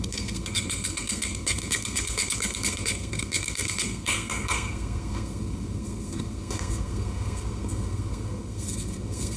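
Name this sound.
scissors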